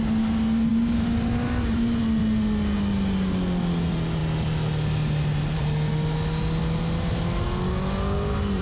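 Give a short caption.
Suzuki GSX-R1000's inline-four engine running at a steady cruise, its note rising and falling gently with the throttle.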